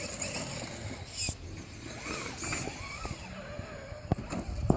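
Radio-controlled scale crawler's electric motor and gears whining as it drives and climbs, the pitch rising and falling with the throttle. A few sharp clicks sound near the end.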